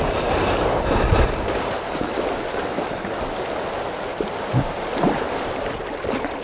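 Steady rushing of flowing river water over a shallow run.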